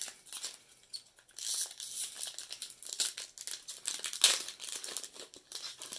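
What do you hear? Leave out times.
Foil wrapper of a Magic.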